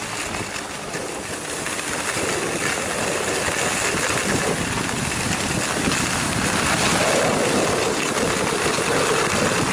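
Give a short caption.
Wind rushing over a handheld camcorder's microphone while skiing downhill, mixed with skis scraping over groomed snow.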